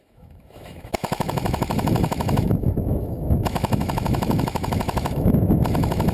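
Airsoft electric rifle firing full-auto: a fast mechanical rattle of rapid shots, starting about a second in and coming in three long bursts with short pauses between.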